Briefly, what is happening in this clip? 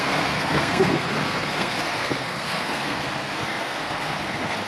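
Rushing water of a log flume ride as a log boat floats along the fiberglass water trough, a steady wash of water noise with a few brief louder moments.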